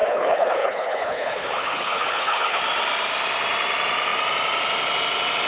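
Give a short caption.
Radio-controlled construction vehicles' electric drive motors and gearboxes whining as the machines drive.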